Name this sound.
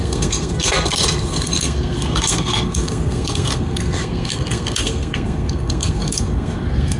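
clothes hanger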